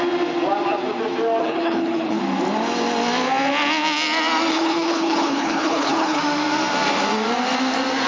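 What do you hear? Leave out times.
Several 1600 cc autocross buggies racing together on a dirt track. Their engines rev high and drop back again and again as the drivers shift and work through the corners, with several engine notes overlapping.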